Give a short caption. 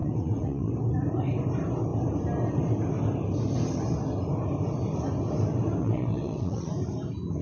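Interior running noise of an MTR East Rail line electric train travelling at speed: a loud, steady low rumble of wheels on track, with a thin high hiss above it.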